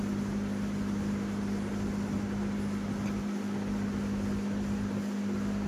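Steady hum of a cooling fan running: a constant low tone under an even hiss, unchanging throughout.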